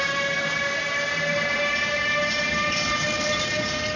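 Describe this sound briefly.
Siemens Vectron electric locomotive's traction motors whining.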